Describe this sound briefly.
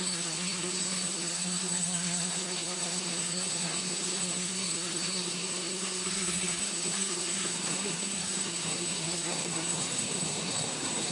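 Quadcopter's electric motors and propellers spinning up for takeoff, heard from its onboard camera.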